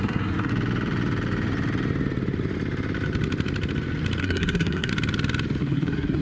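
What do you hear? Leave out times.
Single-cylinder diesel engines of two-wheel walking tractors (power tillers) running steadily while hauling loaded trailers, several machines at once.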